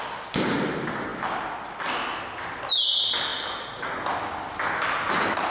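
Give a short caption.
Table tennis rallies: the ball clicking off the table and the paddles in quick back-and-forth strokes, with a few short high squeaks from shoes on the hall floor.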